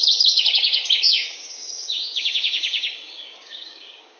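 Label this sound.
songbird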